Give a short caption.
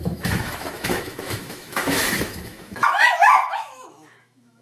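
Small dog barking in sharp, evenly spaced runs.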